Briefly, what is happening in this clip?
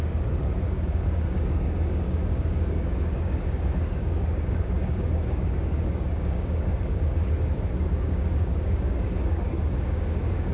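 Scania K280UB bus's rear-mounted five-cylinder diesel engine running steadily under way, heard from inside the passenger cabin. The low drone and road noise hold steady throughout.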